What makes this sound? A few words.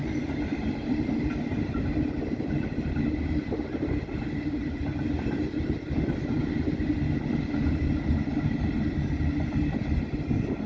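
freight train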